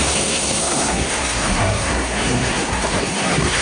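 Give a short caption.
Pressure washer spraying: a steady, loud hiss of high-pressure water striking a surface.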